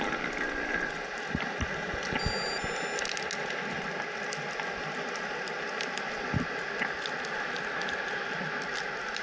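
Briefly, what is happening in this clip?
Underwater ambience heard through a camera's waterproof housing.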